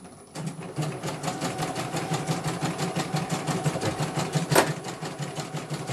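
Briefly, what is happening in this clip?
A CNY portable computerized embroidery machine.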